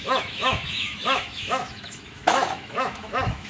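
A dog barking repeatedly in short barks, about two or three a second, with one louder bark a little past halfway.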